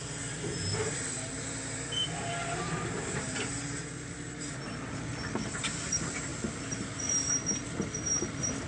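Hydraulic excavator running and travelling on its steel tracks: steady engine hum with track clatter, and short high squeaks repeating through the second half.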